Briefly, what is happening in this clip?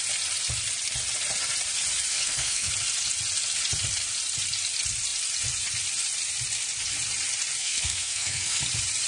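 Pieces of moray eel and small fish frying in hot oil in a pan, a steady sizzling hiss, with occasional low knocks.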